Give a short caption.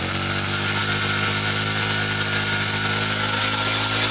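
Petrol ice auger with a 200 mm screw running while drilling a hole through lake ice.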